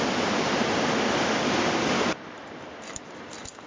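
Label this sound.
rushing water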